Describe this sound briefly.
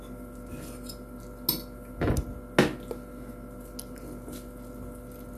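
Metal fork clinking and knocking against a plate a few times while cutting into an omelet.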